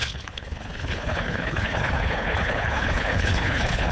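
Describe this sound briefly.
Loud wind buffeting on a body-worn camera's microphone from a hovering helicopter's rotor downwash, over the helicopter's steady engine and rotor noise, with spray off the churned sea.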